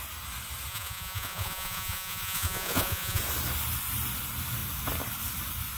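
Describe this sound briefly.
Steady hiss of a burning smoke ball jetting out smoke, with a few faint ticks.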